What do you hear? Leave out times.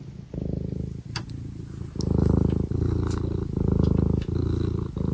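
Domestic cat purring close to the microphone.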